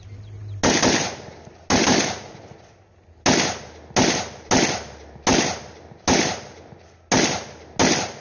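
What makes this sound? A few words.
rifle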